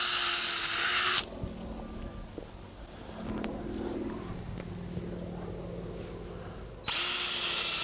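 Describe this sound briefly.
Cordless drill boring holes into an avocado tree's flare roots.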